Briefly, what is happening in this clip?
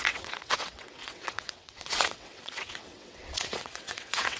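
Footsteps through brush and dry ground litter.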